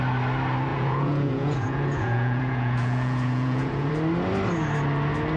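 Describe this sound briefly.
Mazda Miata drift car's engine heard from inside the cabin, pulling at steady revs.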